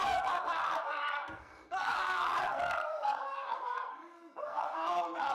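Actors' voices in three loud, high-pitched shouted outbursts, screaming cries rather than spoken lines, about two seconds apart.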